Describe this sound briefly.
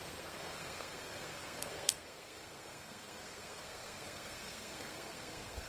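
Steady outdoor background hiss.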